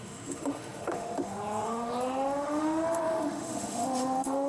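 A few light metal clicks as the two-stroke cylinder is worked over the piston by hand. Then a steady engine hum rises in the background, its pitch slowly climbing and wavering.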